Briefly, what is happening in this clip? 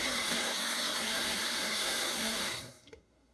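Baby Bullet blender motor pureeing kale, banana and strawberries in apple juice, switched on by pressing the cup down onto the base. A few light clicks as the cup is seated and a short burst come first.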